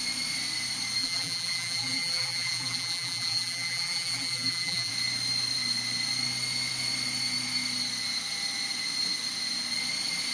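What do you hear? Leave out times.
Small indoor RC helicopter's motor and rotor whining.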